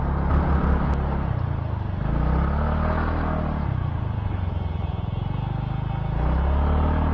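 Motorcycle engine running on the move, its pitch falling and rising twice as the rider eases off and opens the throttle, under a steady rush of wind and road noise.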